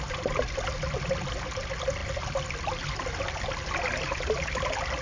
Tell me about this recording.
stereo recording (AT8022, Tascam DR40) of the spot where a stream flows into the sea. wave lapping on the rocks on the right channel, stream sounds on the left.